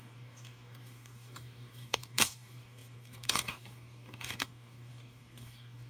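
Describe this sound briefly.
Plastic electric airsoft gun being handled as its battery is fitted back in: scattered clicks and knocks.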